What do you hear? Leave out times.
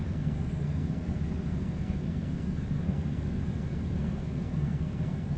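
Air conditioner running with a steady low hum that does not change.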